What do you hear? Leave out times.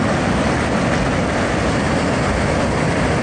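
Fast river water rushing and rippling steadily, with wind buffeting the microphone and a few kayak paddle strokes splashing.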